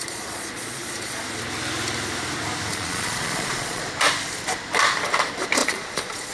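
Printed paper sheets being handled over a low steady machine hum: two sharp clicks about a second apart, then a few smaller clicks and rustles.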